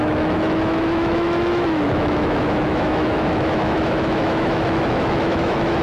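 Motorcycle engine under way, its pitch climbing slowly, with a short dip about one and a half seconds in as it shifts up a gear before it settles to a nearly steady cruise. Heavy wind noise on the microphone runs underneath.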